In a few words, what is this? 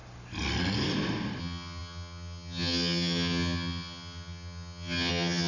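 breathing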